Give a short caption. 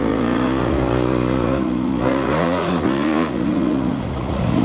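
2014 Suzuki RM-Z250's four-stroke single-cylinder engine revving up and dropping back again and again as the rider opens and closes the throttle and shifts gears riding a dirt trail.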